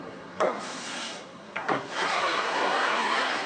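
A large sheet of 25 mm coated plywood knocking down onto a wooden workbench top twice, then sliding across it with a long scraping rub.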